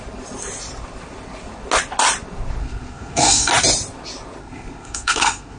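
Sharp clicks and clacks of coloured pencils being handled and knocked against a plastic pencil case, about six in irregular succession, the loudest near the end.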